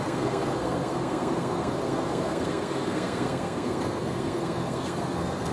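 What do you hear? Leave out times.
Car driving in city traffic, heard from inside the cabin: a steady rumble of engine and road noise.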